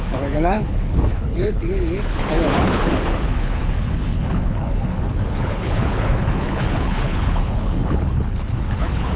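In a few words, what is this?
wind and waves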